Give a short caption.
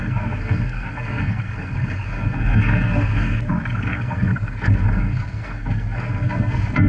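An OK Dinghy's hull driving through choppy water under sail: steady rushing and slapping of water with sharp splashes of spray, over a deep rumble of wind on the microphone.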